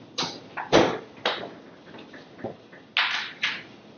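A refrigerator door shut with a thud about a second in, among several lighter knocks and handling sounds.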